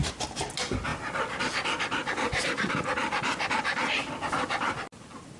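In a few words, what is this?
dog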